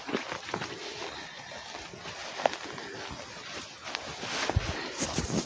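Footsteps through rough grass with rustling and small knocks from the handheld phone, fairly quiet and irregular; a sharp click right at the start.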